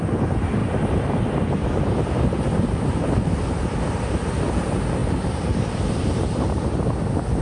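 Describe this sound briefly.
Wind buffeting the microphone, heavy and low, over the steady wash of breaking ocean surf.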